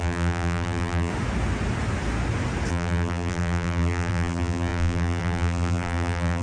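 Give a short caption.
Steady outdoor city din: an even, loud rumble with hiss over it.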